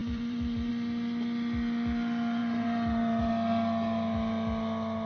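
Ultralight aircraft's small piston engine running at high power as it takes off and passes close by. It grows louder to a peak about three and a half seconds in, then eases off with a slight drop in pitch.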